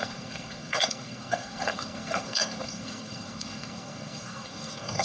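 Light metallic clicks and ticks of a hand tool working on a metal water-pipe fitting, scattered over the first few seconds, then two louder knocks near the end.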